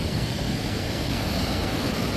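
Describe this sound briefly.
Kaaterskill Falls rushing: a steady, even sound of falling water that grows slightly louder.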